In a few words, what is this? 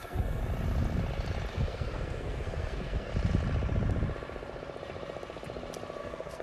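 wind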